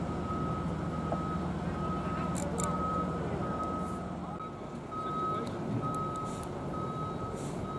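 Reversing alarm on a truck or heavy equipment beeping evenly, a little under two single-tone beeps a second, over a low engine rumble that drops away about halfway through.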